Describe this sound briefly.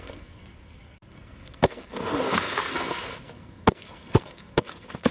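Hands unpacking a cardboard box: newspaper packing crumpling and rustling, with cardboard flaps and a foam sheet handled, giving many sharp clicks and taps and a few longer rustling spells.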